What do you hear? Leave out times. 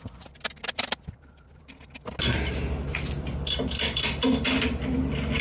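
Light metallic clicks and clinks of a wrench being fitted to the crankshaft snout of a small-block engine to turn the crank and line up the timing chain gears.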